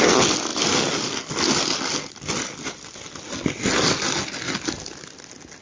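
Plastic bin bag and Doritos crisp packets crinkling and rustling as a hand rummages among them, busiest in the first couple of seconds and tailing off toward the end.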